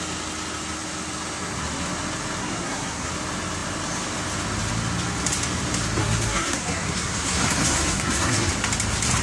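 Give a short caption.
Scania CN270UB city bus with its nine-litre five-cylinder diesel, heard from inside the passenger cabin as it drives: steady engine drone with road and body noise.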